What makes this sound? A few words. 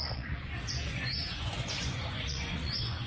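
bird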